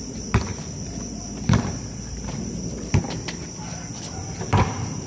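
A basketball thumping on a hard outdoor court, four single thuds spaced a second or more apart, the loudest about four and a half seconds in. A steady high trill of insects runs underneath.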